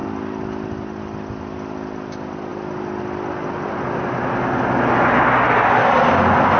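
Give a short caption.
Road traffic passing.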